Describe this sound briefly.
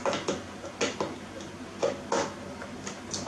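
Irregular light clicks and taps of a screwdriver and small parts being handled against the plastic back case of a keyboard.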